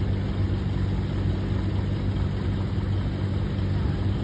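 Farm tractor engine idling steadily with a constant low hum.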